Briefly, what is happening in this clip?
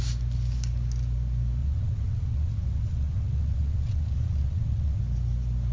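Steady low electrical hum.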